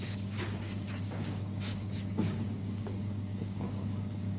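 Rubber bulb blower squeezed in quick short puffs of air, about four or five a second, blowing dust off the watch before it is cased. The puffs stop about two and a half seconds in.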